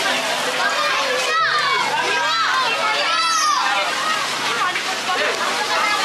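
Street crowd of overlapping voices, with children calling and shouting.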